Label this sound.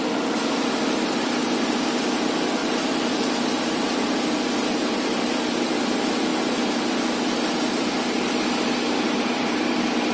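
concrete mixer truck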